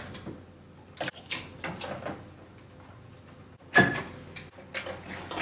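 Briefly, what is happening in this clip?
Irregular light clicks and knocks of a circuit board and plastic parts being handled as a Power Macintosh logic board is fitted back into its plastic chassis.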